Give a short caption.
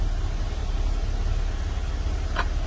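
A vehicle's engine idling steadily, heard from inside the cabin with the door open.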